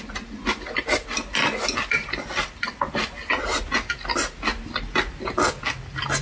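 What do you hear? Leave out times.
Close-up chewing of braised saury and aged kimchi: many soft clicks and wet smacks from the mouth, irregular and close together.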